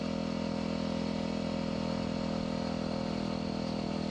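Yamaha WR250R's 250 cc single-cylinder four-stroke engine running at a steady pitch while the motorcycle cruises at a constant speed.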